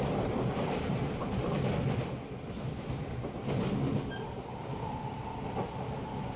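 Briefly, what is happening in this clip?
Interior running noise of a Siemens C651 metro train on elevated track: a steady rumble of wheels on rail under a traction-motor whine.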